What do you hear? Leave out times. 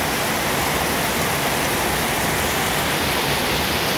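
Steady rain pouring down, an even hiss that does not let up.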